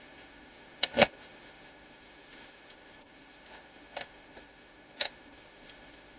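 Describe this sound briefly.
A few faint, sharp clicks and taps as balsa strips and small tools are handled on a workbench.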